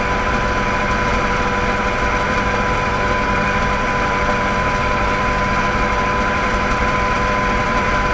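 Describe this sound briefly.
Mosquito ultralight helicopter in cruising flight, heard from the cockpit: its engine and rotor give a steady drone at a constant pitch.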